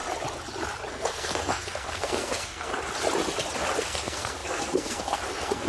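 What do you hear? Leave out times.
Legs wading through knee- to thigh-deep water, sloshing and splashing with each stride.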